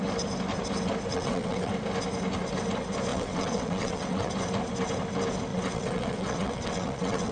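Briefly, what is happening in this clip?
Milling machine running a module 4 disc gear cutter through a bronze worm-wheel blank, cutting the tooth spaces one at a time. A steady machine hum with a dense, rapid grinding of the cutter teeth in the metal.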